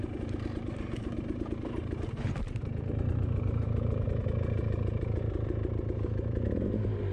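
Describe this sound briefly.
KTM two-stroke dirt bike engine running at low revs with small throttle changes over rocky trail.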